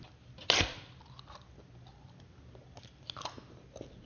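A man chewing a paper playing card: one loud sharp bite about a second in, then faint, scattered chewing clicks.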